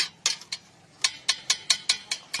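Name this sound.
ladle stirring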